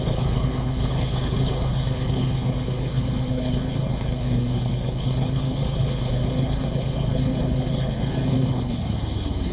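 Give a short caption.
Toro zero-turn riding mower's engine running steadily at mowing speed while cutting grass.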